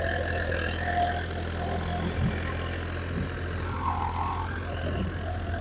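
Farmtrac 60 PowerMaxx tractor's diesel engine running steadily under heavy load at about 1800 rpm while pulling a disc harrow through wet soil. The engine holds its speed with no audible rpm drop.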